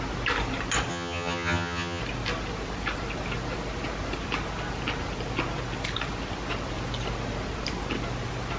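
A person eating: irregular soft clicks and smacks from chewing, a few every second, over a low steady hum.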